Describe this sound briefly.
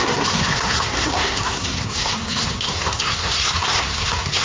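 Garden hose stream spraying and splashing steadily, with scattered sharper splashes as a dog bites at the water and splashes in a kiddie pool.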